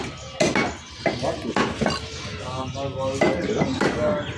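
A butcher's cleaver chopping through beef onto a wooden log chopping block: about seven sharp, irregularly spaced strokes. Voices talk in the background.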